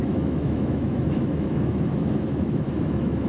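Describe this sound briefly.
Steady, low rush of jet engines and airflow inside the cabin of an Airbus A320-family airliner climbing after takeoff.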